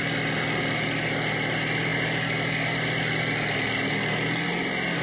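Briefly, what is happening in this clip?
New Holland 3630 diesel tractor engines running hard under load in a tug-of-war pull.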